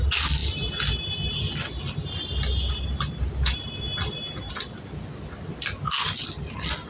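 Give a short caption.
Crisp papad being bitten and crunched while eating.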